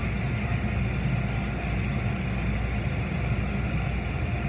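Automatic tunnel car wash running: a large rotating brush spinning against a car while water sprays over it, a steady rushing noise over a deep mechanical rumble.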